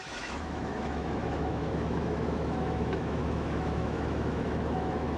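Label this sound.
car engine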